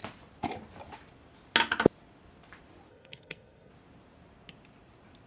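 Condiment bottles being handled over a plate at a table: scattered light clicks and taps, with a louder clatter of several knocks about two seconds in.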